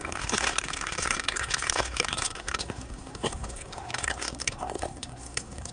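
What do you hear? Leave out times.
Axial RR10 Bomber RC rock racer's tyres running through wet mud and puddles: splashing water and crackling grit, with many small scattered clicks.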